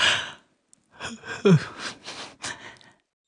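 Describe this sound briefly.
A person sighing.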